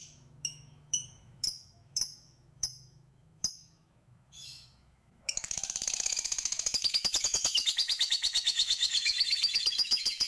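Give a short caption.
Lovebird calling: a few separate sharp chirps.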